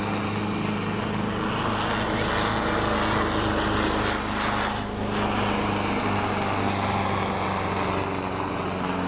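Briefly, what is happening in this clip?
AgustaWestland HH-139A (AW139) twin-turboshaft helicopter flying past in a display.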